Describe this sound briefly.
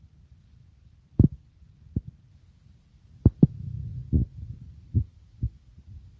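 Irregular low thumps and knocks over a low rumble, more than a dozen of them: handling and bumping noise as objects are picked up and passed across the bed.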